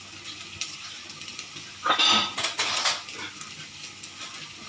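Kitchen utensils clattering against cookware: one sharp clink about two seconds in, followed by a few lighter clinks, over a quiet background.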